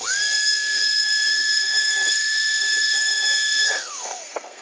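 Electric orbital sander on a damaged boat hull, its motor whine rising as it is switched on, holding a steady high pitch for about four seconds, then winding down as it is switched off.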